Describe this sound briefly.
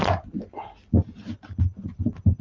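A deck of oversized tarot cards being shuffled by hand.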